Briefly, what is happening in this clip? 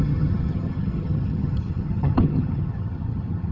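Aerial firework shells bursting: two sharp booms.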